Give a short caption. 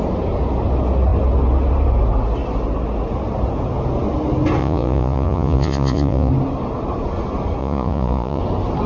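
Downtown street traffic: a steady low rumble of vehicle engines.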